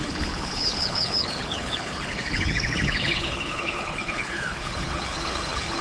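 Birds chirping: a quick run of about four falling notes about a second in, then a fast rattling trill, over a steady low rumble.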